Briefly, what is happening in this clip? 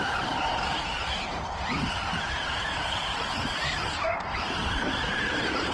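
Electric RC monster truck running, a Losi LMT with its brushless motor: the motor and gears whine steadily, the pitch rising and falling a little with the throttle.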